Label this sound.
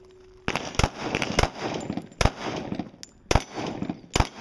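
handgun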